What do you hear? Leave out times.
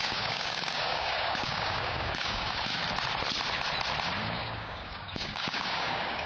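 Near-continuous blank gunfire from a battle reenactment: rapid machine-gun bursts and scattered rifle shots, with vehicle engines running beneath.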